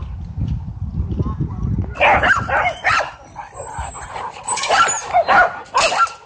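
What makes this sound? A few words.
dog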